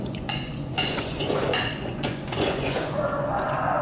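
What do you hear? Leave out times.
Chopsticks and tableware clinking against ceramic plates during a meal.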